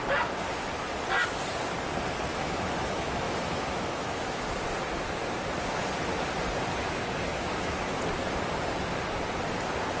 Soundscapes > Nature
WATRSurf-Gulf of Mexico Predawn at West Beach Pass, surf, herons, wind, 415AM QCF Gulf Shores Alabama Zoom F3 with Matched Rode M5
Predawn at West Beach Pass, Gulf Shores, Alabama - breaking surf, Gulf of Mexico, waves, heron, rushing water, 4:15AM.